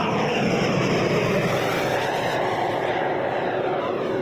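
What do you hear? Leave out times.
Electric ducted fan of a large RC jet, a JETFAN-120 PRO on a HET Typhoon motor, running at speed in flight with a steady rushing whine.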